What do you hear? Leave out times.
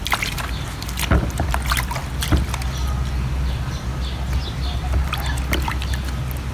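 Hands washing green mangoes, red onions and chillies in a plastic basin of water: irregular sloshing and splashing, with small drips and knocks, over a steady low rumble.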